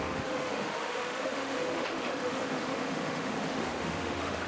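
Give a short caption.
JCB tracked excavator running under load with a steady whine, its bucket digging, scraping and dumping rocky soil.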